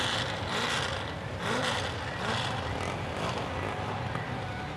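Lifted Chevrolet pickup's engine running at the start line, revved in short rising blips about once a second as the driver waits to launch.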